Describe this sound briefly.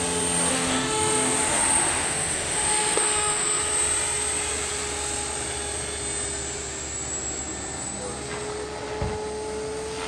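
Radio-controlled model helicopter flying: a steady whine of motor and rotor whose pitch slowly rises and falls as it manoeuvres.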